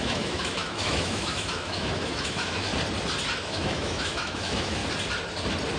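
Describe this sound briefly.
A brochure-stitching line, a TB flex S 204 automatic stitcher feeding a palamides gamma502pro delivery, running in production: a steady, dense mechanical clatter of many fast clicks and rattles from the feeding, stitching and conveying mechanisms.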